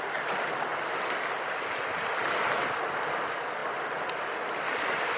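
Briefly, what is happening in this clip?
Small sea waves washing onto a rocky shore, a steady rush of surf.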